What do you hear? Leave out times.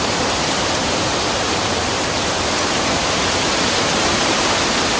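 A steady, even rushing noise that holds level throughout, with no separate events in it.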